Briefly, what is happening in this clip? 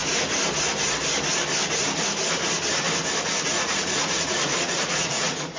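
80-grit sandpaper on the back of a sanding block rubbed in quick back-and-forth strokes along the freshly cut edge of a cedar-strip kayak deck, smoothing the cut.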